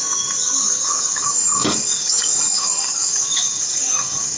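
Sweet chilli sauce bubbling in an aluminium pot over a gas burner: small scattered pops over a steady high hiss, with one sharp knock about two seconds in.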